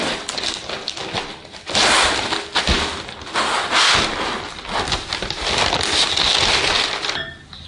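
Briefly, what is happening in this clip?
Parchment baking paper rustling and crinkling in several swells as a cream-filled sponge cake is rolled up inside it.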